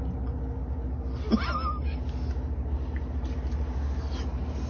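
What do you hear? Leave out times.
Steady low hum of a truck cab with the engine idling.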